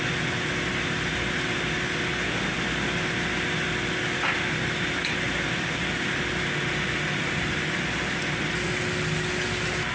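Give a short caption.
Steady drone of running machinery with a few constant hum tones, unchanging throughout.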